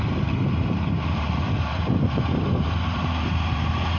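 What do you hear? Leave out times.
Claas Talos farm tractor's diesel engine running steadily under load while ploughing a flooded rice paddy.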